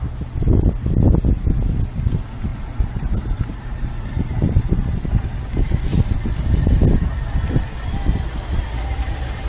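Mercedes-Benz SL convertible rolling slowly into a driveway at low engine speed, with an uneven low rumble that swells and fades over it.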